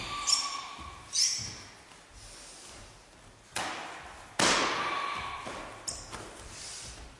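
Thuds and slaps of Kyokushin karate blows landing during a Sanchin kata test, as a black belt strikes a student to check her stance. There are several separate hits echoing in a large gym hall, the loudest about four and a half seconds in.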